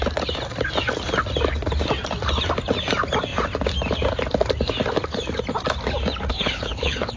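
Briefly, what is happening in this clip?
A flock of chickens clucking while they feed, over a steady clatter of many quick pecks.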